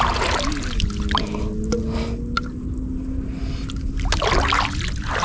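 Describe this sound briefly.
Shallow river water sloshing and splashing as a baited crab ring net is set down and its line paid out.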